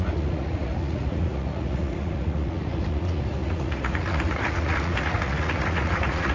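Steady low outdoor rumble, then a crowd starts applauding about three and a half seconds in and keeps clapping.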